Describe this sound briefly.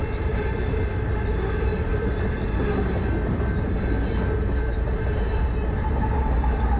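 A loaded tank-car freight train rolling past at a grade crossing.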